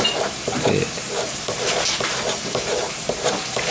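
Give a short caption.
Ceramic knife blade scraping and deburring cured metal-filled adhesive flush around the pin hole of a knife handle: a continuous run of small, irregular scratching strokes.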